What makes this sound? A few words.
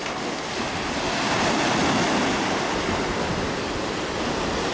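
surf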